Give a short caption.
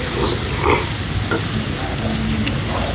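Pork slices, king clam and bean sprouts sizzling on a hot flat griddle.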